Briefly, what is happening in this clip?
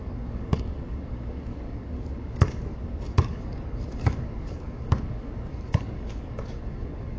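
Basketball bouncing on a concrete court as it is dribbled.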